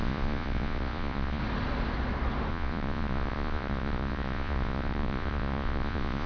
Qianjia Rd., East Dist., Hsinchu City - Under the elevated fast road
Under the elevated fast road, Traffic sound, Binaural recordings, Sony PCM D100+ Soundman OKM II